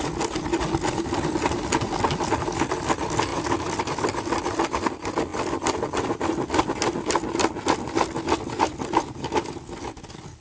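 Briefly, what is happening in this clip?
Spirograph gear wheel being turned with a pen around the inside of a plastic toothed ring: rapid, dense clicking of the plastic teeth mixed with the pen scratching on paper.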